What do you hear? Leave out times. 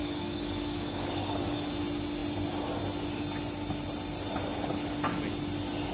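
Maxi roll and kitchen towel converting line running, with its band-saw log cutter.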